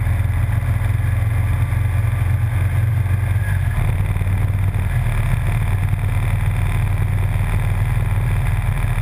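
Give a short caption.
Motorcycle cruising at a steady road speed: a loud, unbroken low rumble of engine, wind and road noise, with no change in revs.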